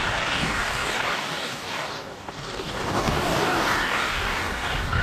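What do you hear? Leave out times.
Wind rushing and rumbling over the microphone of a camera carried by a downhill skier, with skis hissing and scraping on groomed snow.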